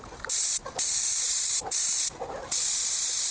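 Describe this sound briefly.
Compressed air hissing through a paint spray gun on an air hose as its trigger is pulled. First come a few short puffs.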